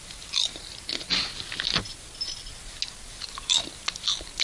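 Popcorn being bitten and chewed, a string of irregular crisp crunches.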